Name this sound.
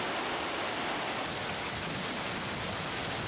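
stream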